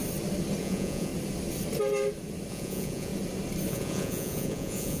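Steady engine and road drone heard from inside a moving truck's cab, with one short horn toot about one and a half seconds in.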